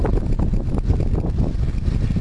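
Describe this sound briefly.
John Deere 7830 tractor's six-cylinder diesel engine running steadily under load as its front loader pushes into a manure heap.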